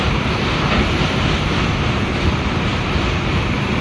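New York City subway train running on elevated track: a steady rumble and rush of wheel and car noise, heard from aboard the train as it enters the station.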